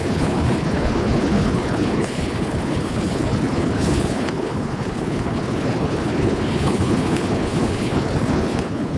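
Chicken tikka skewers sizzling over a charcoal grill under a steady, loud rushing noise. The sizzle flares briefly about four seconds in, as oil is brushed onto the meat with a bunch of leaves.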